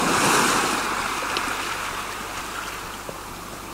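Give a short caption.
Sea waves washing in.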